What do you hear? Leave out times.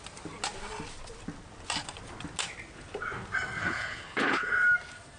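A metal spatula and spoon clink and scrape against a large wok several times.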